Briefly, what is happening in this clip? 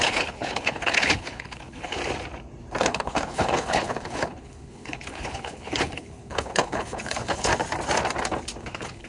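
Brown paper shopping bags rustling and crinkling as goods are packed into them, in irregular stops and starts with small knocks of items set down.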